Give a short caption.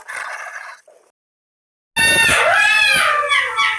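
Wild canids yipping and howling.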